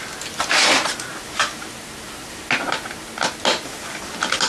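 Handling noises from tools and a laptop on a desk: a brief scraping rustle, then scattered sharp clicks and taps that quicken into a fast run of clicks near the end.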